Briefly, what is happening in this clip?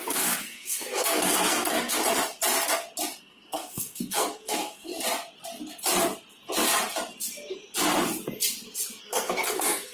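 Repeated metal clinking, scraping and rattling as the wire-mesh rotisserie basket of a Kalite Q10 air fryer oven is handled on its spit, with irregular sharp clicks and brief ringing.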